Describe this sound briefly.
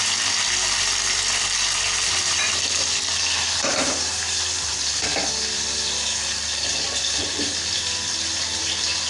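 Chopped tomato and garlic sizzling in hot oil in a saucepan, a steady frying hiss that slowly dies down.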